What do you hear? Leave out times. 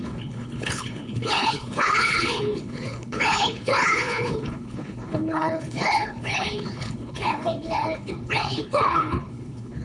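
A boy singing wordlessly to himself in about four short, wavering phrases while chewing.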